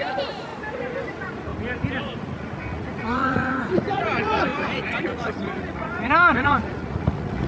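Scattered distant shouts and calls of people around a soccer field, with one louder call about six seconds in and a close shout of "ay" right at the end.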